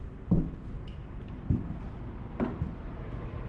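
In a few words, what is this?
footsteps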